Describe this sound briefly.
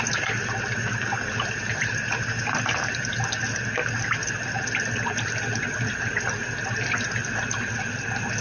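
Lele dumbo (African catfish) snapping at floating feed at the water surface: scattered small splashes and pops over a faint steady hiss.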